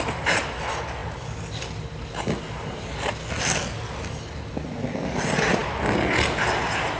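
Figure skate blades scraping and carving on ice, a string of irregular pushes and scrapes as the skater strokes and turns into spins, over a steady low hum.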